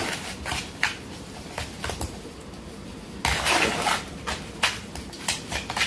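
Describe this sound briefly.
A spoon stirring and scraping wet plaster mix in a plastic tub: irregular scrapes and knocks against the tub's sides.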